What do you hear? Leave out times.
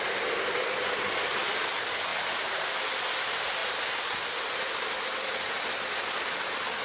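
Model trains running on steel track: a steady rushing roll of wheels and motors, with a faint hum that swells a couple of times as trains pass close.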